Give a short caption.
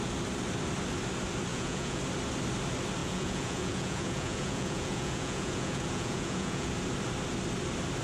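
Steady loud rush of air with a low engine drone in the cockpit of a Schweizer SGS 2-32 glider, the sound of being towed aloft behind the tow plane.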